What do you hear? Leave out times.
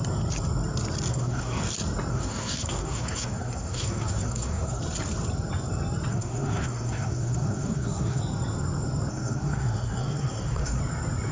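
Forest ambience: a steady high-pitched insect drone over a low rumble.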